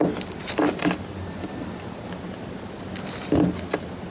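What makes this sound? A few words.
slime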